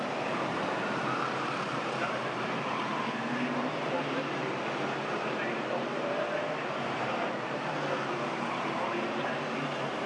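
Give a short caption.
A pack of stock car F1 race cars running their V8 engines around an oval track, a steady, continuous engine noise, with indistinct voices mixed in.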